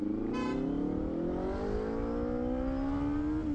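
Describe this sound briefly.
Benelli 600i inline-four motorcycle engine under way, revving up and dropping back several times as it changes gear.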